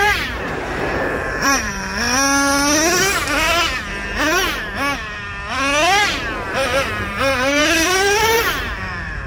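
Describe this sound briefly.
The small two-stroke nitro engine of a Traxxas Revo 3.3 RC monster truck, fitted with an OS Max carburetor, revving hard again and again.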